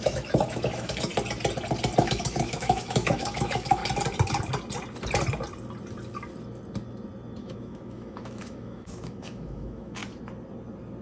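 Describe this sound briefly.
Water poured from a plastic water bottle into a tall insulated tumbler in two long pours, the pitch of each pour rising as the tumbler fills. A few knocks and clicks of bottles being handled come first.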